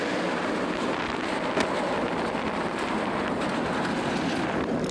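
Kumba, a steel roller coaster, with its train running along the track, heard from a seat on board as a steady loud rumble and rush. There is a sharp clank about two seconds in, and a few lighter clicks after it.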